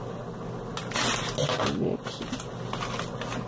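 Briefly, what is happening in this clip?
Hands rummaging in a clear plastic clamshell box of metal rhinestone chain trims, which click and rattle against each other and the plastic.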